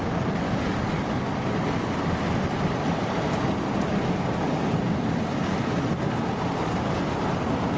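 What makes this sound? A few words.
car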